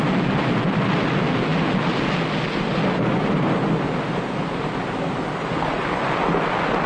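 Steady low rumbling, rushing noise with no distinct events or pitch.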